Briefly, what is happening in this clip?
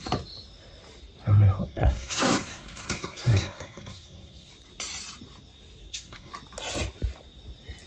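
Stainless steel plate and bowls clinking, tapping and scraping as someone eats rice by hand: scattered short clinks throughout.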